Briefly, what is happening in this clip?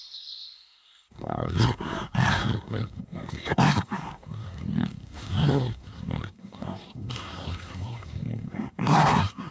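A run of different animal sounds: a few short calls over high chirring.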